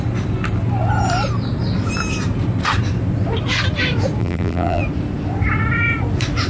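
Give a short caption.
A kitten mewing over and over in short, high, arching calls, with a few sharp ticks in between.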